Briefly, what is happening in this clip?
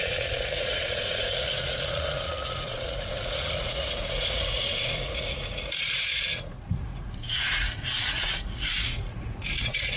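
Roasted coffee beans pouring from a metal roasting drum into a steel coffee canister.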